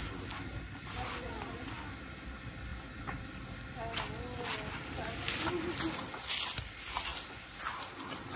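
An insect trilling steadily in a quiet, high, rapidly pulsing tone, with a few faint chirping calls lower down.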